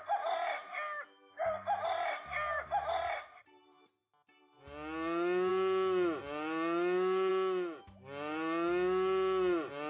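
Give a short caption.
A rooster calling over and over.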